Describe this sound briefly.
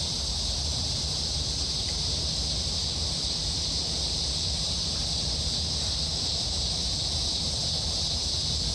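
Steady, high-pitched insect chorus with an even, fast pulse, over a low steady rumble.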